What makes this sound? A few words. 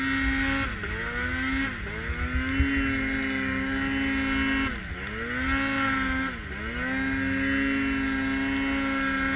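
snowmobile engine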